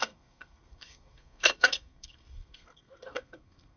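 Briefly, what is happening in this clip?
Small metal objects clinking and tapping together, about twenty light, separate strikes with a brief ring.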